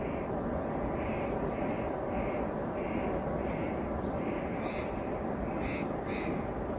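A bird calling over and over, short calls about two a second, over a steady background hiss.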